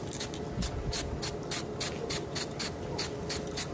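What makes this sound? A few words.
spray can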